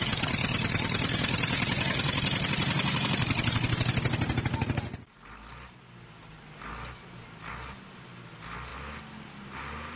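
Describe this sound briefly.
Tractor engine starting with a few slow, separate chugs that quicken into a steady run.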